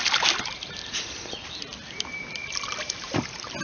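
Water splashing and sloshing in irregular bursts as a freshly netted carp is handled in a landing net in shallow water, loudest right at the start and again about three seconds in.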